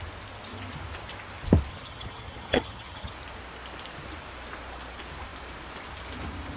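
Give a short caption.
Steady patter of rain, with scattered knocks and clinks of spoons against an enamel bowl as milk is poured into flour and the dough is stirred by hand.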